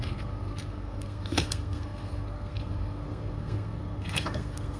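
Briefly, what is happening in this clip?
Small metal clicks and scrapes of a tin toy car being handled and taken apart by hand.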